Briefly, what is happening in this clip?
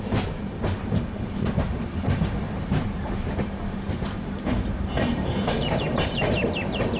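Passenger train running, its wheels knocking irregularly over rail joints above a steady low hum.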